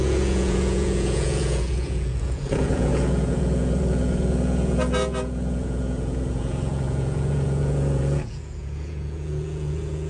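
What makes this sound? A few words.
truck engine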